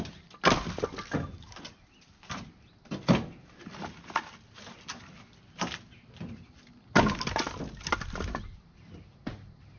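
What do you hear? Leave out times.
Split cherry firewood being tossed from a pickup bed onto a pile, the logs landing in irregular knocks and clatters as they strike each other.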